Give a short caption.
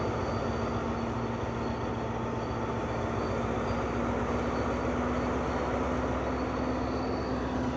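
Loaded stone hopper wagons rolling slowly along the track, with thin high wheel squeal over a steady rumble and the low drone of the Alsthom diesel locomotive's MTU engine.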